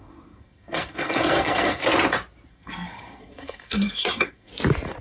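Kitchenware clinking: a few sharp knocks of dishes and utensils in the second half, the loudest about four seconds in, after a short noisy rustle about a second in.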